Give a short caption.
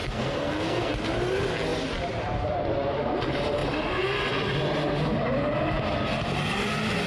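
Drift cars sliding through the course: several engines revving up and down over tyre squeal, loud and unbroken.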